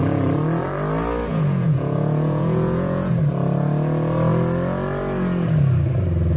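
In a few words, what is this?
UTV engine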